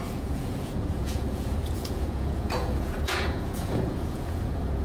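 A few short, sharp clicks and taps, the loudest about three seconds in, over a low steady hum.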